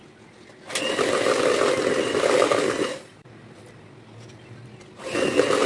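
Electric hand mixer running in two bursts, each starting and cutting off sharply: the first about a second in, lasting about two seconds, the second starting about five seconds in. It is beating an egg and vanilla essence into cake batter in a plastic bowl.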